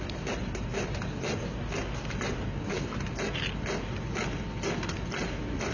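Boots of a column of soldiers marching in step on a paved parade ground, landing together about twice a second in a steady beat.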